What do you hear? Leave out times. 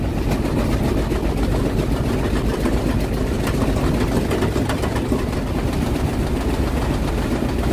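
Cabin noise of a motorhome under way.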